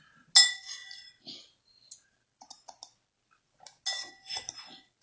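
Metal spoon clinking against a ceramic soup bowl as a child spoons up soup: a sharp ringing clink about half a second in and another cluster of clinks about three and a half seconds in, with faint small clicks between.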